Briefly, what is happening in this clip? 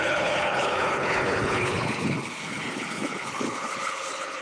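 Radio-controlled P-51 Mustang scale model flying overhead, its motor and propeller droning steadily.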